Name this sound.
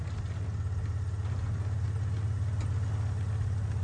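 UTV engine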